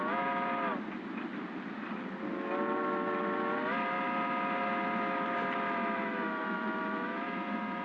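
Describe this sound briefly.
Steady rumble of a moving passenger train.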